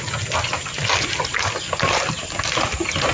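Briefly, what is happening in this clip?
Footsteps on a dirt path with irregular knocks and slosh from hand-carried buckets and a plastic jerrycan of liquid, amid short animal calls.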